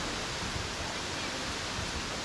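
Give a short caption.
Steady rush of flowing water, an even roar with no rhythm or breaks.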